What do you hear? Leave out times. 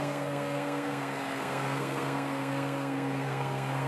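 Off-road 4x4's engine held at steady high revs, its pitch wavering only slightly.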